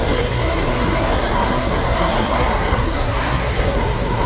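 Steady low background rumble with no distinct knocks or cuts, of the traffic-noise kind.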